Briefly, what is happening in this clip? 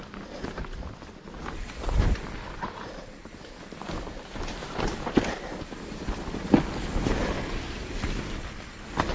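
Mountain bike riding down a dirt forest trail: tyre noise, wind on the microphone and the clatter of the bike over the ground, with many short knocks.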